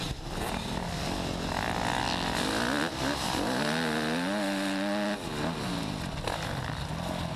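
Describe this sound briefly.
Motocross bike engines, led by the camera bike's own, running hard and revving. The pitch climbs and falls with the throttle.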